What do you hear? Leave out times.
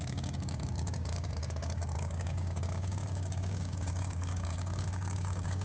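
A drag-race car's big engine running at a loud, steady, choppy idle with rapid exhaust pulses as the car rolls slowly away.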